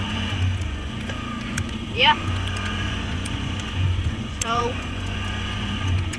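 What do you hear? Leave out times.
Can-Am Outlander ATV engine running under way on a snowy trail, its note swelling and easing as the throttle changes. A few short rising squeals cut in over it.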